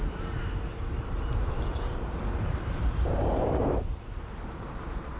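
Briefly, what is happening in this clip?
Low rumble of wind and travel noise on the microphone of a camera moving along a street.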